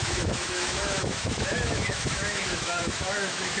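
Heavy rain falling hard in a thunderstorm downpour, a dense steady hiss of rain, with a voice talking over it.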